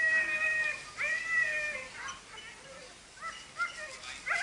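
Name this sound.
sled dogs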